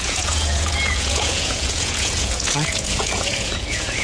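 Water spraying from a garden hose onto dry ground, a steady soft hiss.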